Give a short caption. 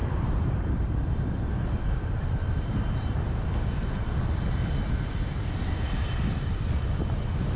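Steady wind rumble on the microphone of a camera riding on a moving bicycle.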